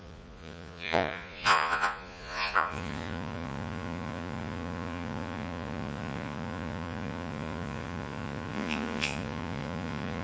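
A metal spoon clinks and scrapes against ceramic bowls and a plastic pint container as ice cream is scooped out. From about two and a half seconds in, a steady low electrical hum sets in, typical of a microwave oven running. It dips briefly about eight and a half seconds in, and a couple of light spoon clinks sound over it.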